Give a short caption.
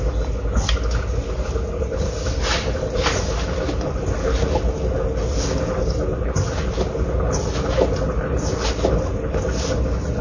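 Hands kneading flour-tortilla dough in a stainless-steel bowl: soft, irregular pats, scrapes and small clicks as the dough is pressed and folded, over a faint steady hum.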